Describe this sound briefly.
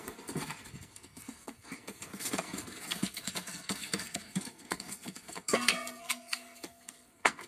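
A long-handled rake scraping over a dirt coop floor, with irregular knocks and clanks as it is dragged and set down, and occasional bird sounds from the poultry.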